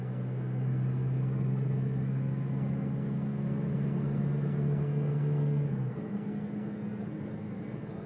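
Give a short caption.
Coach bus engine running, heard from inside the passenger cabin as a steady low drone whose pitch shifts several times with the gears.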